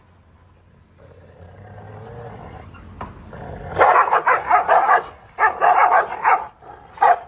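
Dogs growling low, then breaking into fast, loud barking about three and a half seconds in: two quick runs of barks and a single bark near the end.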